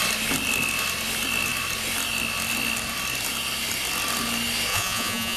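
Electric hand mixer running steadily, its two beaters whipping eggs into sweet potato pie filling, with an even, high motor whine.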